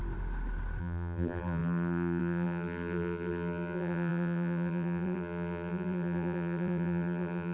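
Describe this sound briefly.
Snowmobile engine heard from on board.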